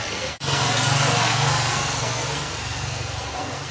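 Street sound with a motor vehicle engine running close by. It cuts out sharply for a moment about half a second in, then comes back louder and gradually eases off.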